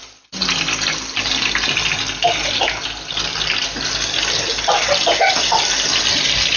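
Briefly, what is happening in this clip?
Fish pieces shallow-frying in hot oil in an iron pan, sizzling steadily with scattered small pops.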